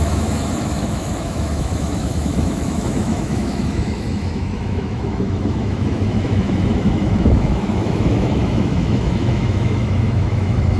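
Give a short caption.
CrossCountry High Speed Train with Class 43 diesel power cars running past.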